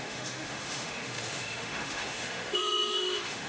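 A vehicle horn honks once for about half a second near the end, over a steady background of crowd chatter and street noise.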